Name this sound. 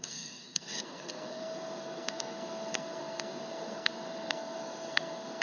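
TIG welder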